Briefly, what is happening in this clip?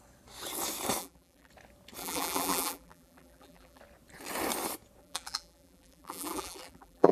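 Close-miked eating sounds.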